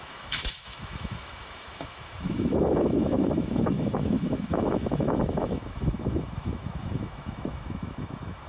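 A single sharp crack about half a second in: a .30 air rifle pellet striking the paper target on its cardboard backing. From about two and a half seconds in, gusting wind buffets the microphone for several seconds, rising and falling.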